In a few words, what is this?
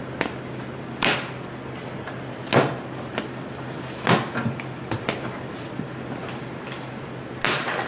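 card handling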